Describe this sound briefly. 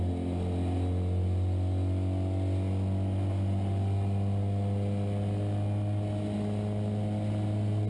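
Citroën 2CV race car's air-cooled flat-twin engine running hard, heard from inside the car.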